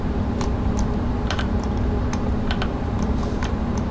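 Computer keyboard and mouse clicks: a handful of irregular, sharp clicks over a faint steady hum.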